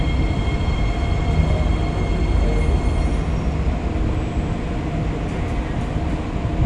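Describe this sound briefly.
Kawasaki–CRRC Qingdao Sifang C151A metro train pulling in alongside the platform and slowing to a stop.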